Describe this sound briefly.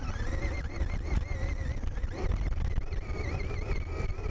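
Traxxas Slash VXL RC truck heard from its onboard camera as it drives over grass: the brushless motor whining, its pitch rising and falling with the throttle, over a constant low rumble.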